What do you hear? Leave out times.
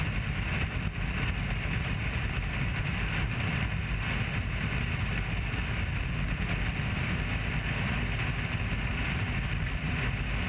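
Dirt-track modified race car running at racing speed, a loud, steady engine-and-wind din picked up by a camera on the car's roof.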